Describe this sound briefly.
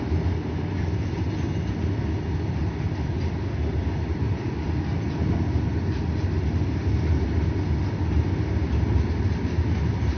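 Freight train wagons rolling past on the track: a steady noise of steel wheels on rails, heaviest in the low range, keeping up without a break.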